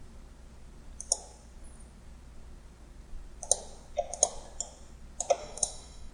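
Computer mouse buttons clicking: a handful of short, faint clicks, one about a second in and the rest bunched between about three and a half and five and a half seconds in.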